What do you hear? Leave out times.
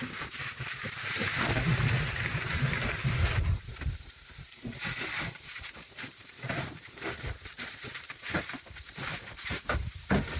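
Goats pulling and chewing dry hay at wooden feeders: a quiet, soft rustle and crackle of hay, with many small ticks.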